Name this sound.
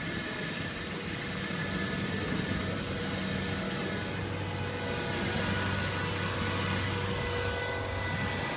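combine harvester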